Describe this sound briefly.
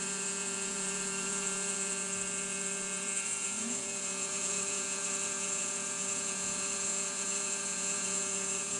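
Desktop CNC milling machine (model 7073) milling aluminium.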